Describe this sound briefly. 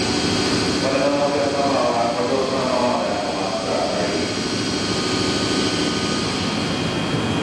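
Steady running noise of a JR EF64 electric locomotive standing at the platform.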